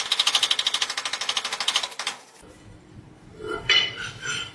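Power hammer striking a red-hot damascus steel billet in a fast, even run of blows, about eight a second, which stops a little over two seconds in. A faint, brief mechanical sound follows near the end.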